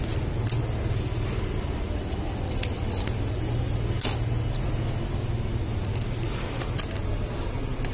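Small sharp clicks of a thin metal screwdriver tip prying at the circuit board and plastic frame of a disassembled Samsung Galaxy S II phone. A few scattered clicks, the loudest about four seconds in and a quick cluster near the end, over a faint low hum.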